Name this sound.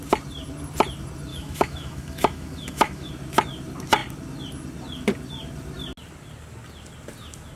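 knife chopping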